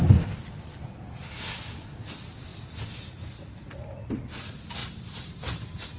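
Rake tines scraping and dragging through straw bedding on a coop floor in short, separate strokes about once a second. A loud low thump comes just after the start.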